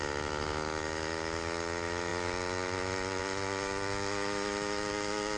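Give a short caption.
Small two-stroke engine of a motorized bicycle running under way.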